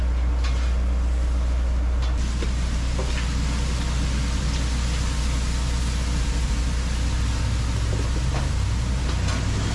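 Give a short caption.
Shrimp sizzling on a hot flat-top hibachi griddle.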